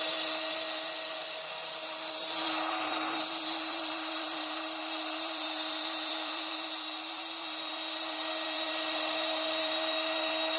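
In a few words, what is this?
CNC router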